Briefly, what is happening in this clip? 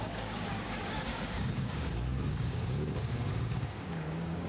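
Ferrari 250 GT Lusso V12.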